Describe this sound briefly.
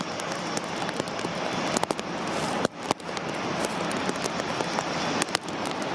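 Rain falling close to the microphone: a steady, dense run of quick ticks from the drops.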